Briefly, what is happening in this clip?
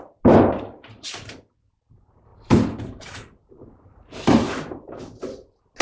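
Plastic inner fender liner of a Honda Accord being pushed and knocked back into place behind the front wheel: about six sharp thunks and rattles at irregular intervals, some in quick pairs.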